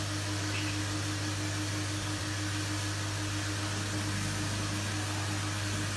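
Steady low electrical hum with an even hiss over it, as from aquarium equipment such as a filter pump running.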